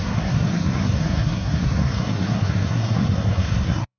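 Steady low rumbling noise with a fainter hiss above it, unchanging throughout; no distinct calls or events.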